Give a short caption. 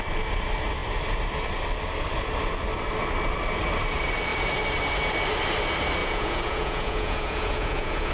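Airbus A321-231's twin IAE V2500 turbofan engines running at low taxi power as the airliner taxis close by: a steady jet whine and rumble with several held tones.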